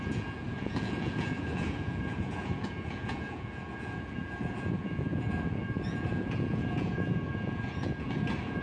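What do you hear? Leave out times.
Freight cars of a long train rolling past: a steady rumble of wheels on rail with scattered clicks and clanks from wheels over rail joints, and a steady high-pitched tone running over it.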